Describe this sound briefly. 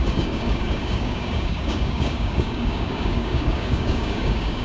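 Express train's LHB passenger coaches rolling past close by: a steady rumble of wheels on the track with irregular clicks over the rail joints.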